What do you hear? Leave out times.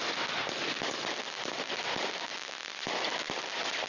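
Vulcan Bad Boys 16-shot firework cakes firing, a dense crackle of many sharp pops as the shots launch and burst.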